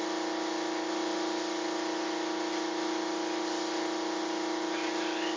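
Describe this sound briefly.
Paint spray gun spraying primer: a steady hiss over the constant hum of the motor supplying its air, with no change in level.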